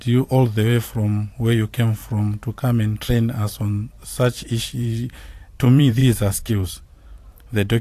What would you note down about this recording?
...part of an interview with Anthony Ncube from the Ministry of Women Affairs in Binga. Zubo Trust invited also its local partners and stakeholders to our workshop. Antony participated actively in the training. We recorded this interview during one of the one-to-one training sessions. I asked Antony about the joint work of the Ministry and Zubo Trust and, based on this, of his experience now during the workshop... he beautifully emphasises on the possibilities of listening to the inside ('monitoring') and speaking to the outside, representing Binga and the Tonga people... a recording made during the one-to-one training sessions of a workshop on documentation skills convened by Zubo Trust; Zubo Trust is a women’s organization bringing women together for self-empowerment.